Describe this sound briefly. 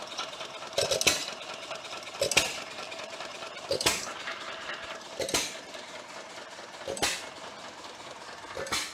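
John Deere 1-1/2 HP Model E hit-and-miss gas engine running on its own after restoration.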